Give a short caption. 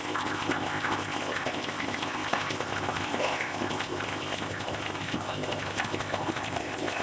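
Steady rush of water pouring from a pipe into a drained concrete fish pond and splashing into the shallow water.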